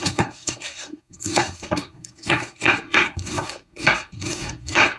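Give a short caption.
Knife chopping on a cutting board.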